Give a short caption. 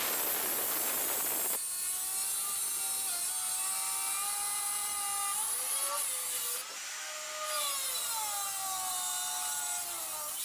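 Handheld electric stone cutter sawing through a Kadappa stone slab, a harsh grinding hiss.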